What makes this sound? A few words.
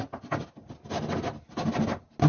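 chisel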